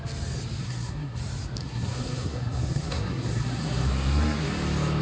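Aerosol spray-paint can hissing in short bursts as the scooter's chassis is painted. A low engine hum grows louder in the last second or so.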